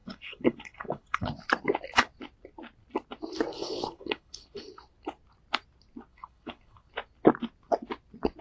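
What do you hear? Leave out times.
A person chewing raw baby squid sashimi: a steady stream of short, wet mouth clicks and smacks.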